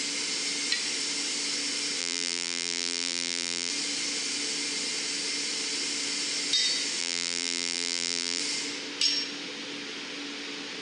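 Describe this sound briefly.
Steady low hum of the glass shop's furnace and glory hole.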